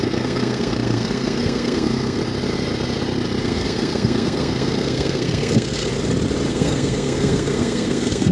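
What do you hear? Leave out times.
Motorcycle engine running at a steady pitch while riding on a rough dirt road.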